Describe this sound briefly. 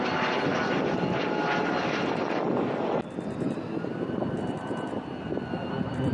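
Lockheed U-2's single jet engine.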